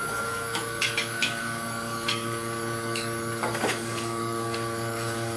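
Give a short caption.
Milking vacuum pump for a Surge bucket milker running with a steady hum, switched on just before. Irregular light metal clinks come through it as the stainless bucket and teat cups are handled and put on a cow.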